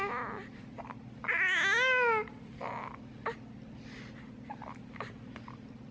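Newborn baby fussing while being swaddled: a short squeak, then one louder wavering cry of about a second starting a second in, followed by a few small whimpers. Soft rustles and clicks of the muslin swaddle blanket being folded around her.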